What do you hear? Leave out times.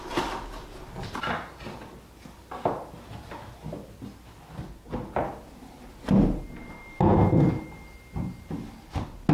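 Cardboard boxes and planks of click-together laminate flooring being handled and set down on the floor underlayment.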